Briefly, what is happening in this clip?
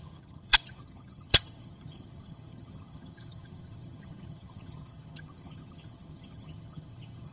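Hand-forged C-shaped fire steel striking a flint to throw sparks for lighting a fire.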